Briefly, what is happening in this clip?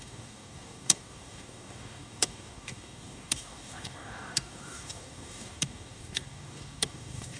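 Dry grass and stubble crackling and rustling under footsteps and handling.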